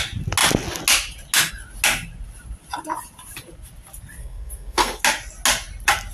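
Plastic toy kitchenware knocked and tapped against a toy cutting board and a wooden bench: a run of sharp knocks about two a second, a quieter stretch, then four more knocks near the end.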